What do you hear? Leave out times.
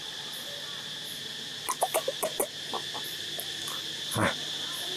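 Steady insect chorus, a high shrill drone that holds throughout.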